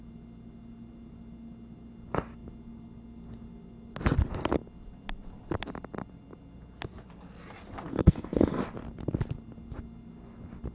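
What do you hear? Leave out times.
Handling noise from a handheld camera: scattered knocks and rustles.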